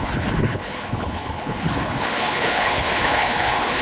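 Dauphin rescue helicopter flying past: a steady whine from its turbines and fenestron tail fan over a low rotor rumble, the whine growing stronger about one and a half seconds in.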